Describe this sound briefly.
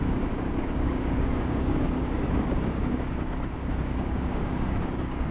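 Motorcycle engine running at a steady cruise, with road and wind noise over the handlebar-mounted camera's microphone.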